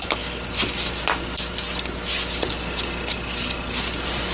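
Plastic battery cover of a Kyocera DuraXV flip phone being fitted onto the back of the phone: a few light, sharp clicks among soft rubbing of hands on the plastic case.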